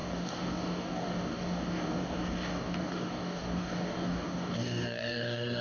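Steady low hum with background hiss. Near the end a man's voice holds a long, level-pitched 'uhh' for about a second before he speaks.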